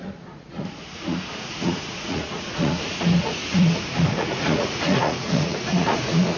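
Steam locomotive getting under way: its cylinder drain cocks hissing steam, which starts about a second in, over a steady run of exhaust chuffs a little more than two a second.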